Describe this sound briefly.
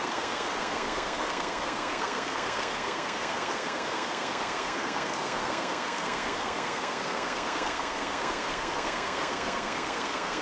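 River water rushing steadily over a rocky bed.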